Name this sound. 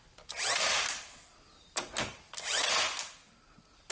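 brad nailer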